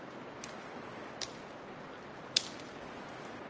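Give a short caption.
Dry dead twigs snapping as they are broken off a small tree by hand for kindling: about seven short, sharp cracks.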